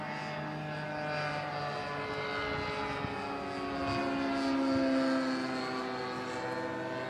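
Radio-controlled model airplane's propeller engine running overhead, its pitch shifting up and down as it flies. It is loudest about halfway through.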